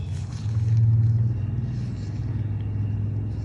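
A low, steady background rumble that swells about a second in, with a few faint clicks near the start and end.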